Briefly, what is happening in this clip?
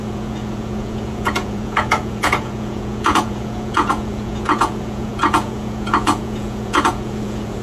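Keys on a Kaypro II keyboard being pressed in scattered single clicks as a game is played.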